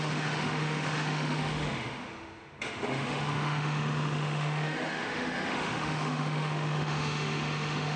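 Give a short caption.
World Dryer model XA hand dryer running.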